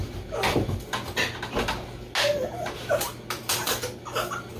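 Irregular knocks, scrapes and rustles of a person climbing in through a window over the sill, with one sharp knock a little over two seconds in.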